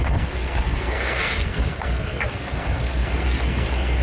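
Wind rumbling on the microphone, with a few faint ticks and rustles.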